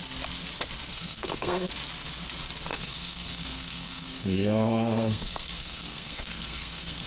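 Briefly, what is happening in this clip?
Meatballs browning in hot grease in a skillet.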